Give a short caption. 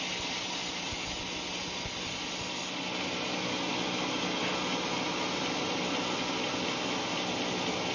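Band sawmill blade cutting lengthwise through a large teak log, running steadily with a constant low hum from the mill's drive under the hiss of the cut.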